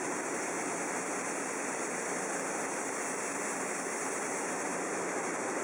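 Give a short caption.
Loud, steady engine-room din of large marine diesel engines running, an unbroken mechanical rush with no single clear tone.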